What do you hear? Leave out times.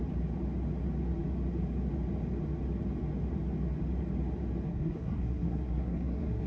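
Boeing 737-800 airliner heard from inside the passenger cabin: the steady, loud drone of its CFM56-7B jet engines and airflow, holding an even level with no rise or fall.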